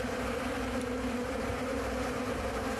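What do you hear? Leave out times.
Steady, loud hum of a mass of honeybees (Apis mellifera) flying around an opened hive, stirred up by smoke while frames are being moved.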